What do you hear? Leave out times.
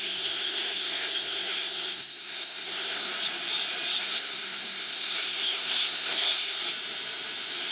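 Grinder working the steel of a forged axe head.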